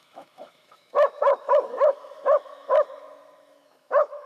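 A dog barking: a few soft yips, then a quick run of six sharp barks, a pause of about a second, and two more barks near the end.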